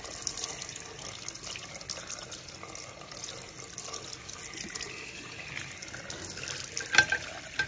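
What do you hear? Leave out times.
Handheld shower sprayer running steadily, water splashing on a shaved scalp and into a ceramic basin.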